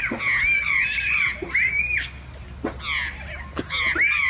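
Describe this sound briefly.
A young child shrieking in short, high, rising-and-falling cries.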